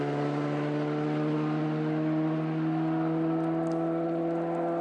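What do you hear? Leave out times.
Rally car, a Škoda Fabia R5, driven hard through corners.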